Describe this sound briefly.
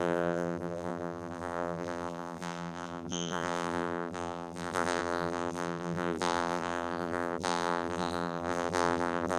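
Table tennis ball clicking off the table and the bats in quick exchanges, each click with a brief ping, with short gaps between points.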